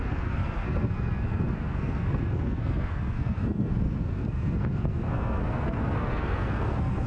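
Wind buffeting the microphone of a moving car, over the car's steady road and engine noise.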